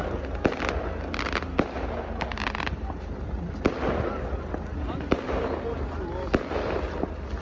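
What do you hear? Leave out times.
Aerial fireworks going off overhead.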